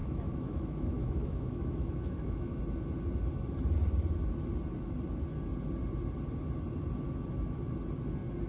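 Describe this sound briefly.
Boeing 737-400's trailing-edge flap drive whining in a steady tone over the low rumble of the engines at taxi.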